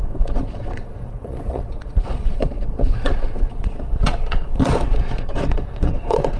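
Plastic panel tool prying at a small plastic trim cover on a Ford F-150 door panel, with scraping and irregular clicks as its retaining clips are worked loose. The sharpest click comes about four and a half seconds in.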